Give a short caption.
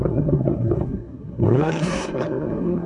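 Ford Mustang's exhaust.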